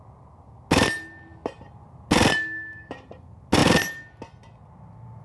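Hatsan Blitz .30-calibre PCP air rifle firing three short full-auto bursts about a second and a half apart. Each burst is followed by steel targets clanging and ringing, with a few smaller clanks as poppers go down.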